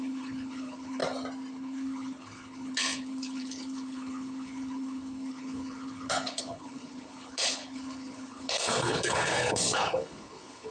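Whole spices dropped into an aluminium pot of water: single short clicks and splashes four times, then a longer, louder rattling splash of several at once about eight and a half seconds in. A steady low hum runs underneath and stops just as that last batch goes in.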